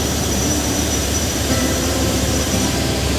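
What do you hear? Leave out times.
Steady engine drone of a motorboat heard from on board as it runs across open river water, a constant low hum under a rushing noise of water and wind.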